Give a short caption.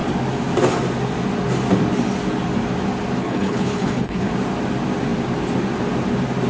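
A few sharp plastic clicks and taps as a small 3D-printed window piece is handled and pressed into the opening of a 3D-printed plastic birdhouse body, a tight press fit.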